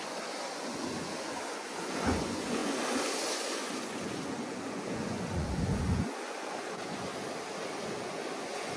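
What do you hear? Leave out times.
Ocean swell breaking and washing over a rock ledge: a steady rush of surf.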